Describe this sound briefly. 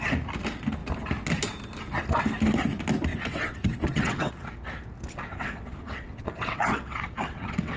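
Small dog panting hard, with irregular short huffs and sharp noises, as it jumps and lunges after a swinging tetherball.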